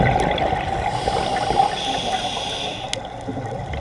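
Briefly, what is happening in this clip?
Scuba diver breathing through a regulator underwater. Each breath in brings a short hiss, and each breath out brings a longer gurgling rush of bubbles, about seven breaths in all at an even pace.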